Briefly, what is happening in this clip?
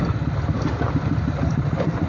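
Honda CBR150R's single-cylinder engine running steadily, with frequent knocks and rattles as the bike jolts over a rocky track.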